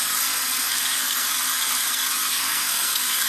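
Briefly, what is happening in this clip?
Vibratory bowl feeder running: a steady loud buzz with the rattle of small stamped metal parts shaking around the bowl and along the feed track.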